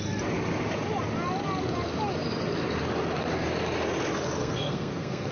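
Steady street background noise: a continuous hum of traffic with faint voices.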